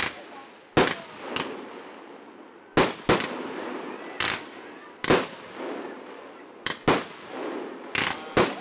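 Aerial fireworks going off: about a dozen sharp bangs at irregular intervals, some in quick pairs, from shells launching and bursting.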